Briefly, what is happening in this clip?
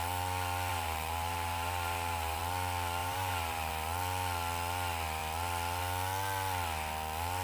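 Backpack brush cutter fitted with a chainsaw bar attachment, running continuously while cutting into a coconut palm trunk. The engine note keeps dipping and picking back up as the chain bites into the wood and eases off.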